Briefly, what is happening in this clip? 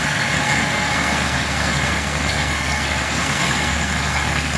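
Heavy diesel farm machinery running steadily: a Ploeger self-propelled pea harvester working the field, its engine hum unbroken.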